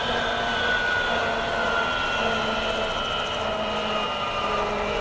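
Kaman K-MAX helicopter's turboshaft engine whining steadily, its pitch slowly falling as it winds down.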